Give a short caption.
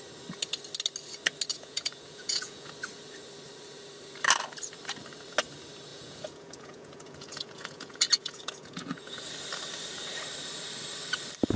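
Hand tools clicking, tapping and scraping in irregular bursts over a steady hum: drywall repair work.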